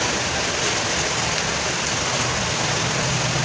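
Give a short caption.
Steady rushing background noise, like a fan or running air, with no distinct events; the impact wrench is not running.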